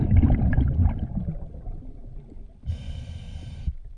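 Scuba diver breathing through a regulator underwater: a loud rush of exhaled bubbles that fades over the first second and a half, then a hissing breath in lasting about a second, about three seconds in.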